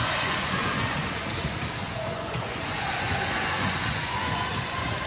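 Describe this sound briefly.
Basketball bouncing on a gym court during play, with a steady background of voices.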